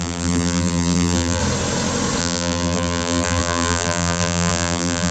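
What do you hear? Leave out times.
Motor vehicle engine idling steadily, its pitch shifting slightly a couple of times. A steady high whine sounds throughout.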